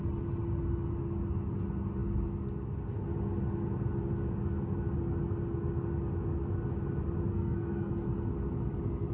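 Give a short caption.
Airliner engines heard from inside the passenger cabin: a loud, steady rumble with a low droning hum.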